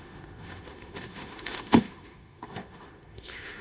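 Hard plastic fairing pieces being handled and fitted against each other: faint rubbing and light ticks of plastic, with one sharp knock about halfway through.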